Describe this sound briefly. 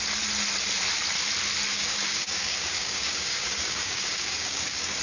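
Floured cod pieces frying in hot oil in a pan, a steady sizzle.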